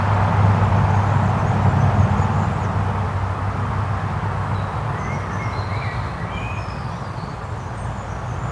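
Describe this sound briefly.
Woodland ambience: small birds singing here and there in short chirps and trills, over a steady low rumble and a hiss that slowly swells and fades.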